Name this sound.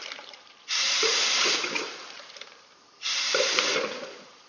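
compressed air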